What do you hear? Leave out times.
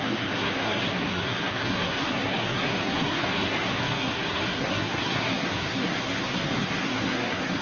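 Mountain creek rushing over boulders and a small cascade.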